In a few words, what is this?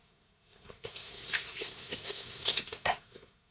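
packaging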